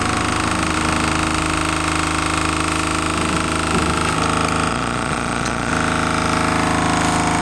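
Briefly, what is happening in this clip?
Small DC motor running steadily as it spins a ring magnet above a copper coil.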